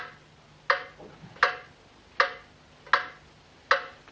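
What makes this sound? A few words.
clock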